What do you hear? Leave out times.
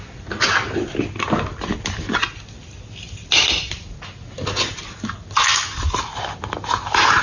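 Small plastic novelty containers being clicked open and handled, with glitter and sequins shaken and tapped out of them into a glass bowl: an irregular string of plastic clicks, knocks and gritty rustling.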